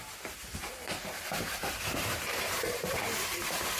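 Paper gift bag and tissue paper rustling and crinkling as hands rummage inside it. The rustle builds about one and a half seconds in, with a few sharp crackles.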